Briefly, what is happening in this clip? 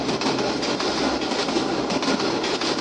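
Vietnam Railways passenger coaches rolling past close by: a steady, loud noise of steel wheels on the rails, with the clatter of wheels over the rail joints.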